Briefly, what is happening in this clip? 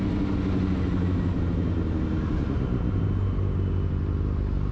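Yamaha Fazer 600's inline-four engine heard from the rider's seat.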